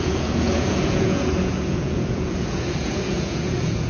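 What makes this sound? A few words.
traffic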